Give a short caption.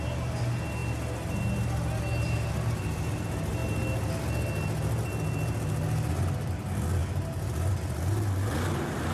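Bigfoot monster truck's engine revving hard as it spins donuts.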